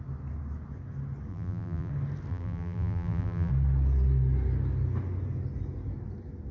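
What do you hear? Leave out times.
A motor vehicle passing by.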